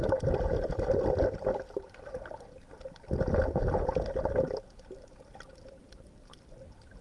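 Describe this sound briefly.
Underwater bubbling and gurgling that swells in irregular bursts.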